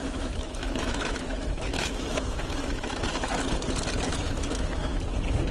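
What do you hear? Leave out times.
Yeti SB75 mountain bike riding down a dirt singletrack, recorded on a chest-mounted action camera: heavy wind rush on the microphone over tyre noise on dirt and the steady clatter and rattle of the bike over rough ground.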